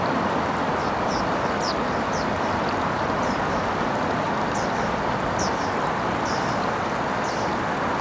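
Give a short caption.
Steady rush of flowing river water.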